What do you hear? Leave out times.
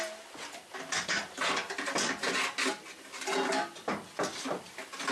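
A galvanized metal bucket being handled and set down on a wooden shelf under a sink drain hose: irregular clanks, knocks and rattles, with a few brief metallic rings.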